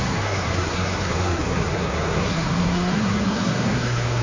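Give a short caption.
Snowmobile engine running underway, heard from aboard a moving sled, its pitch climbing and dropping again and again as the throttle changes, over steady rushing noise.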